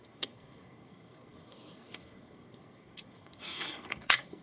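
A few light clicks at the workbench, then near the end a short scratchy rustle and a sharp clack, the loudest sound, as the soldering iron is lifted out of its holder on the soldering station.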